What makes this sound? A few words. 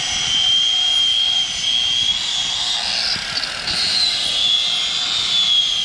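angle grinder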